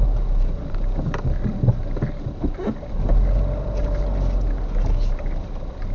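Steady low rumble of a vehicle on the move, with a few faint clicks and knocks.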